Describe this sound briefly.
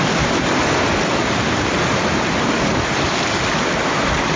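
Fast stream water rushing and splashing over rocks, a steady full roar.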